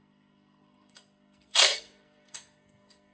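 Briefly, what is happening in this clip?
Plastic aquarium background sheet being handled and clear sticky tape pulled off the roll and pressed on, making scattered crackles and short rips.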